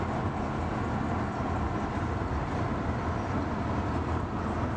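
Road noise inside a moving car's cabin while driving through a road tunnel: a loud, steady rumble with a hiss of tyres and surrounding traffic.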